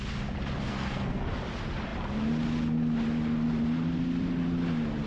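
Sea-Doo Fishpro Sport 170 personal watercraft's engine running. It speeds up about two seconds in and eases off just before the end. Wind noise on the microphone and rushing water run under it.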